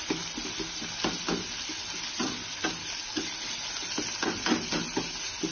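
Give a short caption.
Onions and tomatoes frying in oil in a metal wok with a steady sizzle.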